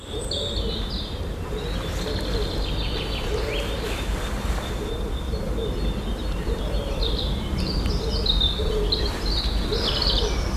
Borbeck - Mitte, Essen, Deutschland - essen, schloß borbeck, path under trees
Im Schloßpark Borbeck auf einem Weg unter Bäumen. Die Klänge der Vögel an einem sonnigen, leicht windigem Frühlingstag. Ein tiefsonoriges Flugzeug kreuzt den Himmel.
In the park of Schloß Borbeck on a path under trees. The sounds of the birds at a sunny but windy spring day. A plane is crossing the sky.
Projekt - Stadtklang//: Hörorte - topographic field recordings and social ambiences